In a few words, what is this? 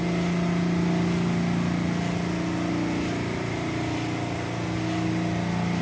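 car wash dryer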